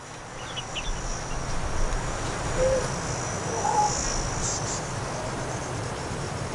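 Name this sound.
insects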